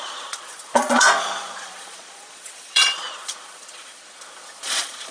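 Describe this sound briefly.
Metal cooking utensils clinking and scraping against cookware.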